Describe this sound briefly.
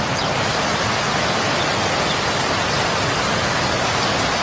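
Steady rushing noise of a heavy snowstorm, with wind and blowing snow heard through a window pane.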